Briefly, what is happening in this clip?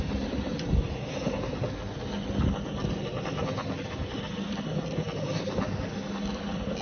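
Single-disc rotary floor scrubber running steadily, its brush churning through a soap-foamed rug with a constant motor hum and wet scrubbing swish.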